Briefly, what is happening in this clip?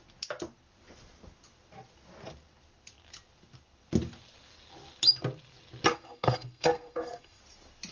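Scattered clinks, knocks and crinkles from hands working a wooden bridge-removal jig and aluminium bubble-foil insulation on an acoustic guitar top.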